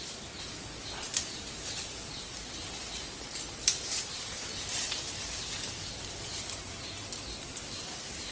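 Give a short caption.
Irregular sharp snaps, clicks and rustles, like twigs and leaves being handled, over a steady outdoor background.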